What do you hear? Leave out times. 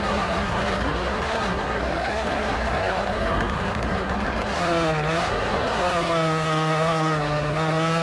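1971 Merlyn Mk20 Formula Ford's Ford Kent 1600 engine racing hard. Its pitch sags and climbs several times as the car brakes and accelerates through corners, with sudden jumps in pitch at gear changes.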